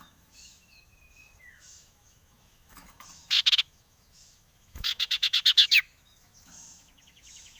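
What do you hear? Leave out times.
Common iora calling.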